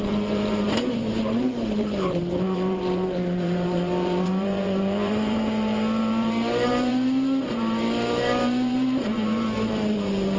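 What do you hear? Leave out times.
Renault Clio Kit Car's four-cylinder engine heard from inside the cabin, driven hard. The revs rise and fall over and over, dropping sharply at each gear change or lift for a corner.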